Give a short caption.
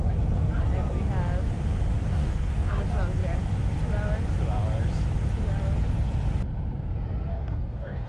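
Low, steady engine and road rumble inside a bus cabin.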